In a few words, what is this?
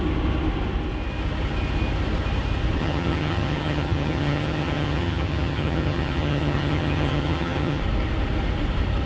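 diesel locomotive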